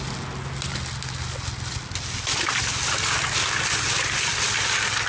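A few crinkles from a plastic bag of ice being opened. Then, from about two and a half seconds in, the ice cubes are poured into a plastic cooler of water: a dense clatter and splash of cubes lasting about three seconds.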